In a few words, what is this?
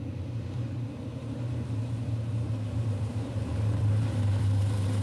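car engine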